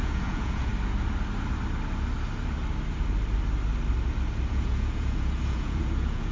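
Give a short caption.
Car engine and road noise heard from inside the cabin: a steady low rumble for most of the time.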